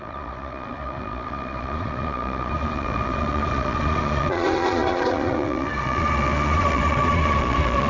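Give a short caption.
Union Pacific double-stack intermodal freight train approaching and crossing a steel trestle bridge.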